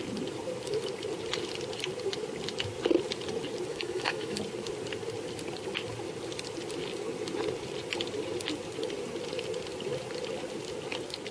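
Underwater reef ambience: a steady low hum with scattered sharp clicks and crackles, the loudest click about two and a half seconds in and another about a second later.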